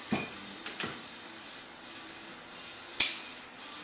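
Small metal parts and tools of a 33mm Mikuni carburettor being handled on a workbench during a needle-and-seat replacement. A few light knocks come in the first second, then one sharp metallic clink about three seconds in, the loudest sound.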